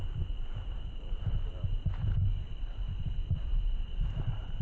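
A steady, unbroken high insect chorus of crickets or katydids, under irregular low thuds of footsteps walking over grass.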